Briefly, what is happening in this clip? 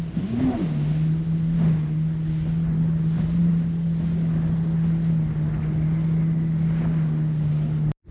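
Yamaha WaveRunner jet ski engine running steadily under way, with water and wind noise.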